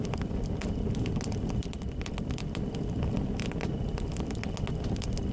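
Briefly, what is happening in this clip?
Wood fire crackling.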